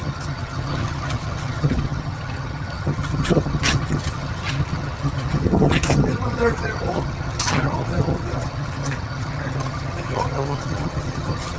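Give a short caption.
A steady low engine hum runs throughout, with indistinct voices in the distance and scattered knocks and clatter.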